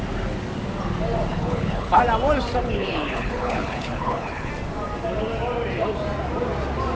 Speech > Conversation / Crowd
Vendedores mercado centro historico San Salvador
Vocal and ambient sound. Different street vendors offering chocobanano and other local products in the dissapeared market in the historic centre of San Salvador.
el, salvador, recording, ambient, san, field, central, street, america, vendors